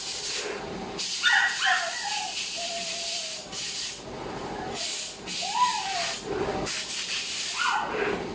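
A dog whining and yelping in short rising-and-falling cries, about three times, between several short bursts of hissing.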